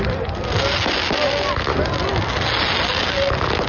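Aerial fireworks going off in a string of sharp bangs and crackles, with a quick cluster of bangs near the end.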